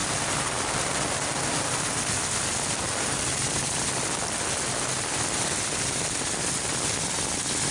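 Heavy rain pouring onto a flooded street, a steady dense hiss of rain hitting water and pavement. Underneath it runs a low hum of motorbike and car engines in the traffic, strongest near the start and near the end.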